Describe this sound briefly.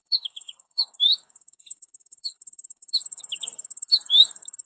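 American goldfinch calling.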